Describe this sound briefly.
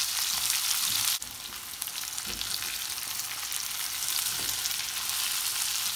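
Sliced onions frying in oil and ghee in a nonstick pan: a steady sizzle with a silicone spatula stirring and scraping now and then.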